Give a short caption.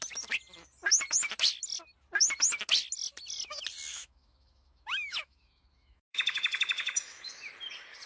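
A European starling singing a mix of whistles and chatter.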